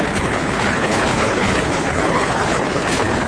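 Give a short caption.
Steady wind rush buffeting the microphone of a phone held out by a rider on a moving motorcycle, mixed with road noise.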